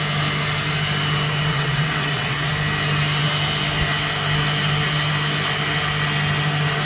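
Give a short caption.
Steady hum and whine of auxiliary machinery in an engine room, such as pumps and ventilation; the MTU main diesels are not yet running. The level stays even throughout.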